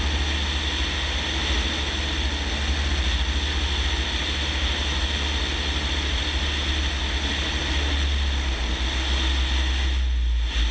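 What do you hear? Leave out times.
Single-engine propeller plane in flight, its engine and propeller running with a steady drone, heard from a camera mounted under the wing with heavy wind on the microphone.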